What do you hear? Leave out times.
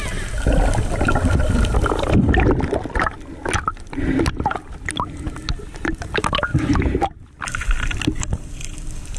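Underwater sound of water gurgling and sloshing, with many sharp clicks scattered throughout.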